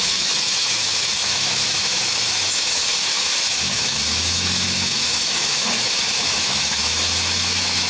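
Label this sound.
dump truck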